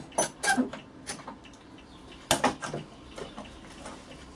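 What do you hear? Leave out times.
Chisel driven with a hammer, chopping out the blade mortise in a wooden hand-plane body.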